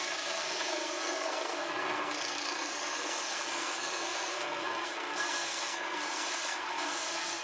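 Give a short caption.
Turning tool cutting a maple handle spinning on a small lathe: a continuous rasping of shavings coming off the wood, the high hiss switching on and off as the tool is pressed in and eased off.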